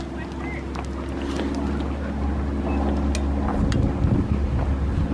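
Wind buffeting the camera microphone outdoors: a steady low rumble with a few faint clicks scattered through it.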